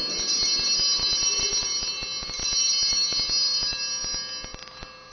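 Altar bells rung at the elevation of the consecrated host: small high-pitched bells shaken twice, each time ringing out, then fading away about four and a half seconds in.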